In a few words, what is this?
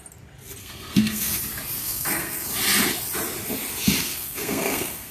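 goat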